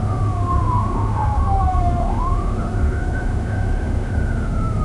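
A siren wailing in slow sweeps: its pitch falls for about two seconds, climbs back, then starts falling again near the end, over a steady low rumble.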